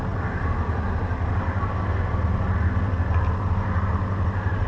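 Steady low mechanical hum, like an engine or machine running at an even speed.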